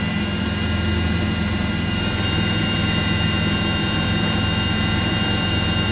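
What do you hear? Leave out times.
Steady drone and whine of a helicopter's engine and rotor, with several constant high tones.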